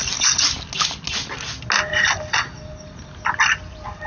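Trigger spray bottle squirting water onto compost in several quick hissing bursts, then one sharp knock about halfway through, followed by a few brief rustles.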